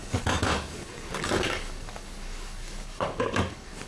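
A wooden spatula knocking against a non-stick frying pan a few times, then a glass lid set down on the pan with a couple of clinks about three seconds in.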